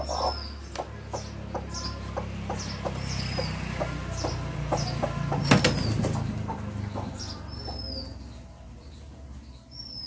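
Bird calls: a short, high, falling chirp repeated about once a second, with many soft clicks, over a low hum. A sharp knock comes about five and a half seconds in.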